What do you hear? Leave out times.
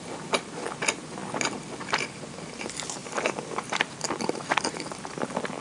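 Close-miked biting and chewing of a moist kinako (roasted soybean flour) scone dipped in maple syrup, with many short mouth clicks.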